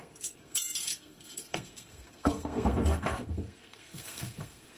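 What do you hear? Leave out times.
Kitchen clatter of dishes, pots and cutlery being handled: scattered sharp clinks and knocks.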